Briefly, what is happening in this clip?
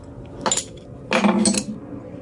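Cordless angle grinder with a cutting disc cutting through steel square tube, running down after the first cut.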